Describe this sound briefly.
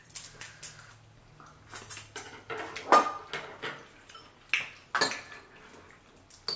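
Scattered clinks, clicks and clatters of lobster and crab shells and utensils against plates while eating seafood, with quiet stretches in between.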